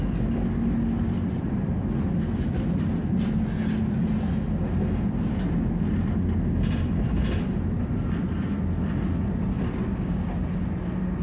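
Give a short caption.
Tatra T4D tram running, heard from inside the car.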